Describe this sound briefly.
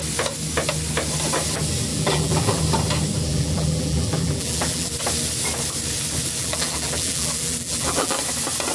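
Sliced pork and onion sizzling loudly in a frying pan over a gas flame, stirred and tossed with metal tongs that click against the pan.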